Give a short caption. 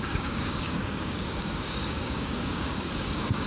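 Steady hum of a small quadcopter drone's propellers in flight, with a faint high whine.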